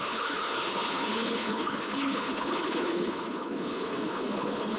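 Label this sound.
vehicle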